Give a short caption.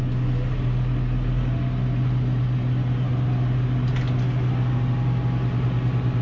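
Kubota M6040 tractor's diesel engine running steadily, heard from inside the closed cab.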